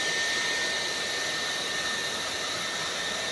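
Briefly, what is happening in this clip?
Dyson V12s Detect Slim cordless stick vacuum running with a small motorised brush tool pressed into a folded blanket: a steady rush of suction with a faint high whistle.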